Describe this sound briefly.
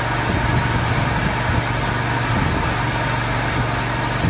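Petrol engine of a portable frame sawmill running steadily under load as the carriage is pushed through a large claro walnut log, cutting a slab.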